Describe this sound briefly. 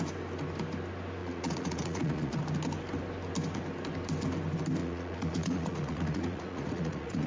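Computer keyboard being typed on in uneven runs of light keystroke clicks, with short pauses between runs, over a steady low hum.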